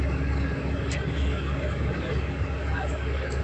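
Moving passenger train heard from inside the carriage: a steady low rumble of running noise, with one short sharp click about a second in.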